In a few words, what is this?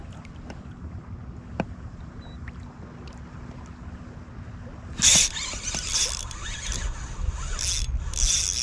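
fishing reel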